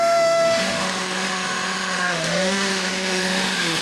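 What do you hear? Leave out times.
Two handheld two-stroke chainsaws, a red one and a white one, running and being revved over and over, the engine pitch rising and falling, with people yelling over them.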